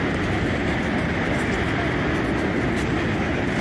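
Steady roar of Niagara Falls' falling water, an even rumble that does not change.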